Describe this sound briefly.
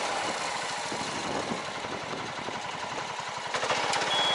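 Tractor engine running steadily while it pulls a fertilizer applicator through a tilled field.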